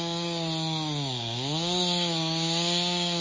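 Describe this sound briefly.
Chainsaw engine running hard at high revs.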